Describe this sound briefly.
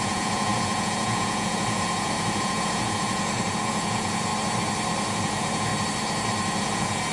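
Ariston front-loading washing machine in its spin cycle with an unbalanced test load, the drum spinning fast with a steady motor and drum whine.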